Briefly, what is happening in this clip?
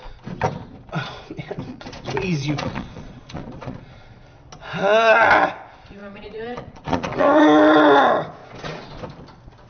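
A man's wordless straining groans and mutters while he wrestles a heater unit into place under a dashboard. Small knocks and clicks of the unit and its bolts being handled come in between.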